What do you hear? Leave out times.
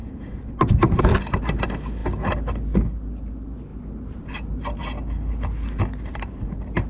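A cat rubbing its face, chin and fur against a GoPro camera, heard right on the camera's microphone as scratchy rubbing and scraping broken by irregular sharp knocks.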